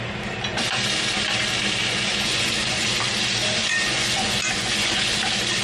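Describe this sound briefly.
Sliced onion and carrot stir-frying in oil in a nonstick pan: a steady sizzle with wooden chopsticks tapping and scraping the pan in quick runs of strokes. It opens with a few clinks and a fast run of ticks.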